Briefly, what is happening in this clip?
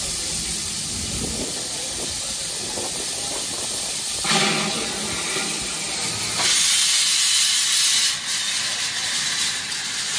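Small tank steam locomotive moving off and passing at low speed.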